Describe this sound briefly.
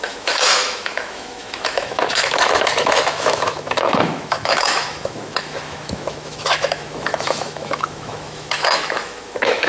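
A dog working a Trixie Flip Board treat puzzle with nose and paws: hard plastic lids flipping, cones knocking and the board scraping, in irregular bursts of clicks and clacks.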